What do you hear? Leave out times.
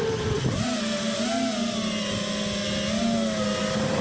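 Brushless motors and propellers of an FPV quadcopter whining, the pitch wavering up and down continually with the throttle.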